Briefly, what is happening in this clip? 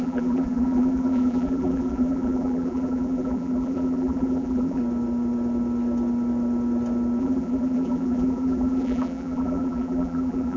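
Electric potter's wheel running with a steady, unchanging hum while it spins a clay pot.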